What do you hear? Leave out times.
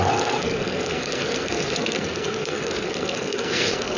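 Scottish square sausage sizzling as it fries.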